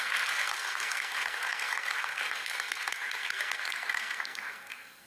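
Audience applauding, with a handful of louder, nearer claps about two and a half seconds in, then the applause dies away near the end.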